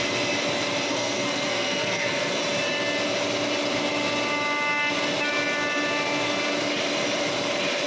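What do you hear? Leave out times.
A CF-MASTERT2-16 five-axis CNC router is milling a curved solid-wood part with its spindle and cutter. The sound is steady.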